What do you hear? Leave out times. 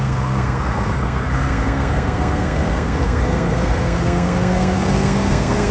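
2016 Ford Focus RS's turbocharged 2.3-litre four-cylinder engine driven hard on a race track, heard from inside the cabin over heavy road and wind noise.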